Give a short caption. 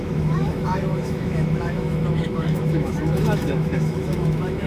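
Airbus A320 cabin noise while taxiing in after landing: a steady low hum from the engines at idle, with passengers talking in the background.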